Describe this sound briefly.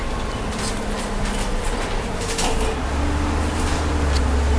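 Double-decker bus engine running with a steady low rumble.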